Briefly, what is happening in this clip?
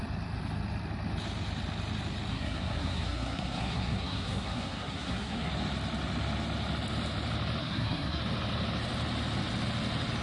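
Fiat tractor's diesel engine running steadily under load, pulling a front-mounted reaper binder through standing wheat while the binder's cutter bar and conveyors run.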